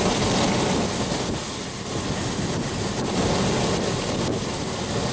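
Strong storm wind blowing across the microphone, over the low rumble of a vehicle driving.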